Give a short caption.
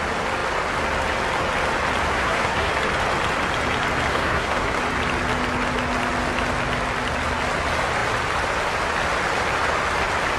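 Audience applause: a dense, steady clapping that holds at an even level throughout.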